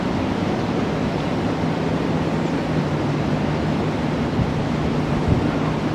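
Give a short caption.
Steady rushing outdoor noise.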